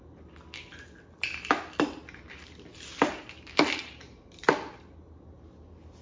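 Plastic prescription pill bottles being set down one after another on a table: about six sharp knocks, the first about one and a half seconds in and the last near five seconds in.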